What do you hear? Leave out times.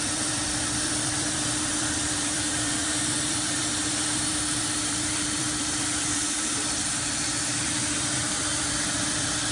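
Industrial machine running steadily: a constant mid-pitched hum over an even hiss, unchanging throughout.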